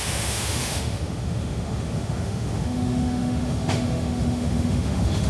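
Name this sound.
steam engine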